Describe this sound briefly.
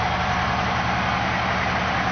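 2009 Harley-Davidson Ultra Classic's V-twin engine idling steadily through its aftermarket exhaust.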